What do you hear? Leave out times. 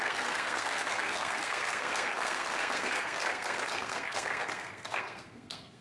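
Audience applauding.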